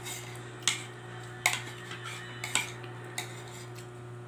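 Metal fork and spoon clinking and scraping against a plate while eating, with about five sharp clinks spaced roughly a second apart.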